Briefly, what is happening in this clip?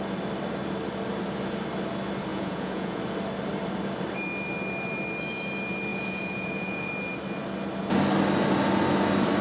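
A CNC travelling-column bed milling machine running under power.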